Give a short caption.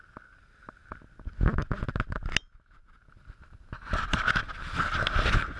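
Skis sliding and scraping on packed snow, with wind and rubbing noise on the action camera's microphone.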